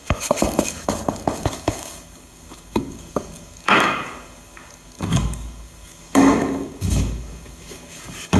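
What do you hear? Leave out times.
Handling a Samsung front-loading washing machine.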